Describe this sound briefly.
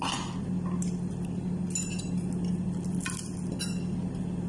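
Eating by hand from a plate: irregular light clicks and clinks throughout, over a steady low hum.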